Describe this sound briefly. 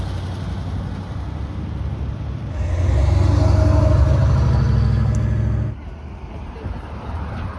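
Car engines running as cars drive past, in several loud stretches that start and stop abruptly. The loudest pass comes late on and cuts off suddenly.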